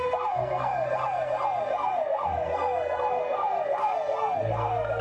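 Orquesta típica playing held low bass notes and a steady sustained note, over which a siren-like tone falls in quick glides, about a dozen times in a row. The glides stop near the end while the held notes go on.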